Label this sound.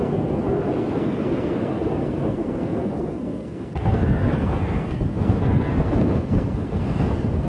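wind and waves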